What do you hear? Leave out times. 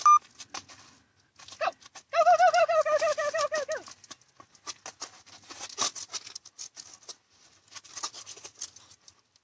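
A dog vocalising in excitement during a flirt-pole chase.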